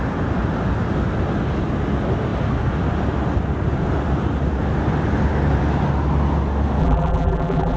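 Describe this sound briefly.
Road traffic passing close by: steady tyre and engine noise.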